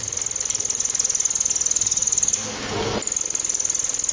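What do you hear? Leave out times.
Caged cililin songbird giving its 'tembakan' call.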